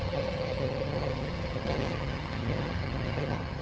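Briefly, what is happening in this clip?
Nose Electric Railway 7200 series electric train running, a steady rumble with the clicks of wheels over rail joints.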